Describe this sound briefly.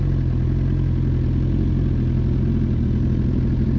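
Car engine and road noise at a steady cruise.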